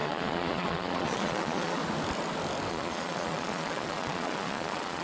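Small freestone mountain stream running over a rocky riffle: a steady, even rush of water.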